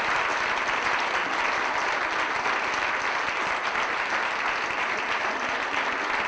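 Audience applauding steadily, a dense, even sound of many hands clapping.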